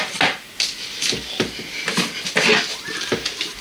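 Irregular soft clicks, knocks and rubbing, like handling noise, scattered through a quiet room.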